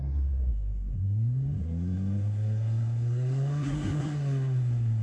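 Fuel-injected engine of a roll-caged off-road buggy revved while standing still: a quick blip, then a slower rev that climbs for about three seconds, rattles briefly at the top and falls back toward idle. It is being revved so the autotune can correct the engine's fuel table as it runs.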